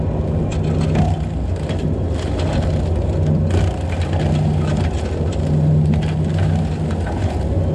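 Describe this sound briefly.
Bobcat T650 compact track loader running steadily under load with a Blue Diamond Severe Duty brush cutter, brush and saplings cracking and snapping as they are shredded, with sharp cracks scattered all through.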